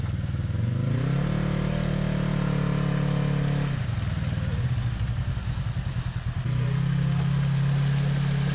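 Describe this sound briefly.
Polaris RZR XP 1000's twin-cylinder engine revving hard as the side-by-side churns through a deep mud hole, its wheels spinning.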